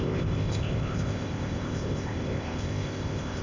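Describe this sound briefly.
CNC sheet-metal cutting machine at work cutting steel plate: a steady low hum with motor tones that rise and fall now and then as the cutting head moves.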